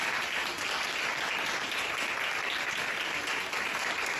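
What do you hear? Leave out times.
Small audience applauding. The clapping starts sharply, holds steady.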